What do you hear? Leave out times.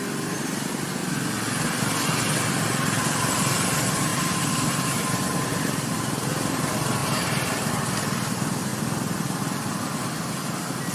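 Steady outdoor background noise, a low hum with hiss, with no distinct events.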